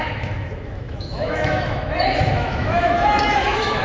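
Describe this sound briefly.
Volleyball rally in an echoing gymnasium: the ball is struck a few times with sharp smacks while players call out and spectators talk.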